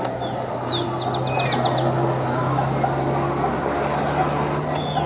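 Small birds chirping outdoors: short downward-sliding whistles and quick high trills, over a steady low hum.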